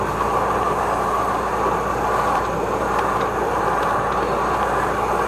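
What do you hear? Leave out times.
13-horsepower engine-driven high-pressure drain jetter running steadily under load while its jetting hose works through a drain pipe.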